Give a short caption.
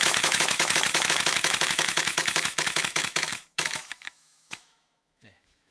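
Tokyo Marui MTR-16 G Edition gas blowback airsoft rifle firing.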